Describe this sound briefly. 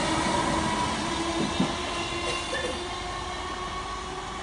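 Class 313 electric multiple unit departing and receding down the line, its running sound fading steadily.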